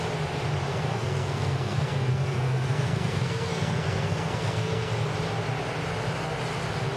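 Several dirt late model race cars' V8 engines running hard together at racing speed, a loud steady drone whose pitch wavers up and down as the cars go around the oval.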